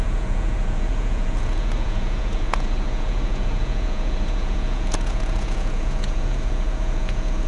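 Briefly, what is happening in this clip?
Car engine idling with a steady low rumble, heard from inside the cabin, with a faint steady whine above it and a few light clicks.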